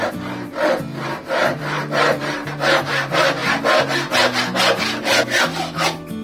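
Handsaw crosscutting a pallet board by hand, with quick, even back-and-forth strokes about three a second, each a rasping stroke through the wood.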